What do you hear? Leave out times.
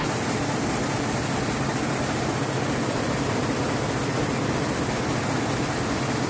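Picanol OmniPlus-i Connect air-jet weaving looms running at production speed: a loud, steady, dense mechanical din.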